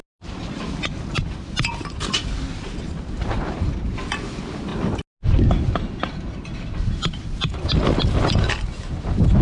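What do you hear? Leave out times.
Batoning with a Mora bushcraft knife: a wooden branch knocking on the knife's metal spine to drive it through a small stick of firewood, sharp knocks and clinks.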